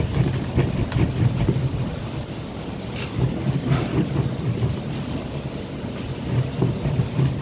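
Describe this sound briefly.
Green plastic hand-operated kitchen grinder being pressed and twisted, scraping and crunching.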